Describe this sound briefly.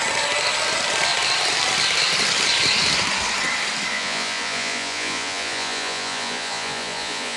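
H0-scale Liliput Stadler KISS model train rolling past on its track, making a steady rushing running noise from its wheels and motors.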